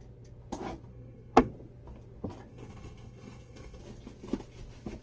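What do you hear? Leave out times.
Hands unwrapping and opening a shrink-wrapped trading-card hobby box and pulling out a plastic-wrapped pack: scattered taps, scrapes and crinkles.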